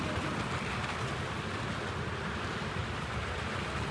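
Engines of stunt motorcycles and cars running round the wall of a Well of Death, a loud, steady din with no breaks.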